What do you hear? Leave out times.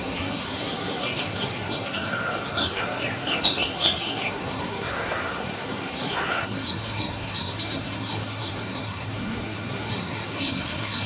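Outdoor ambience of songbirds chirping and singing.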